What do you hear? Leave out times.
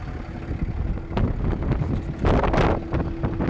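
Wind buffeting the microphone with a heavy low rumble, over footsteps crunching on gravel and a faint steady machine hum underneath.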